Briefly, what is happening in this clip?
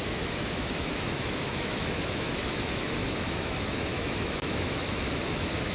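Steady, even rush of water pouring out of a dam's spillway gates into the river below, with no change in level.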